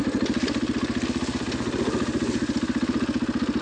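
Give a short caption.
KTM 500 XCF-W dirt bike's single-cylinder four-stroke engine riding a trail, the revs rising and falling with the throttle.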